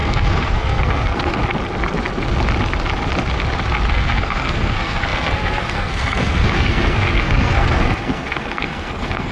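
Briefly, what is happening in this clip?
Wind rumbling on the camera microphone of a moving e-bike, with the tyres crackling over a crushed-gravel trail.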